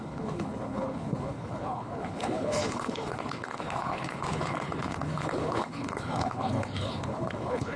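A football kicked once, a sharp thud about one and a half seconds in, followed by distant shouts and calls from players and spectators over scattered knocks and clicks.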